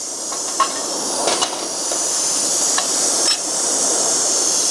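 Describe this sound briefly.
A hammer striking steel to clean up a fresh plasma cut, knocking loose the slug and dross. About ten sharp metallic hits at uneven spacing, some with a short ring, over a steady hiss.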